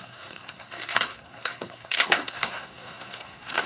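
Red 260 latex modelling balloon squeaking and rubbing against itself and the hands as it is bent into a loop and twisted, in a string of short, irregular squeaks, loudest about two seconds in.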